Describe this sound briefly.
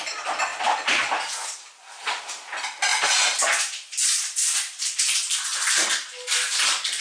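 Dishes, glasses and cutlery clinking and clattering in irregular bursts as a dishwasher is emptied, with sharp knocks in between.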